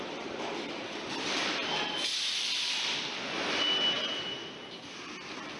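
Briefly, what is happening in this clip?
Metro train pulling into the station and coming to a stop. The rumble of the cars fades.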